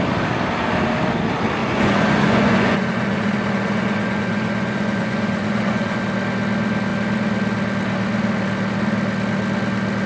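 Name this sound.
tractor engine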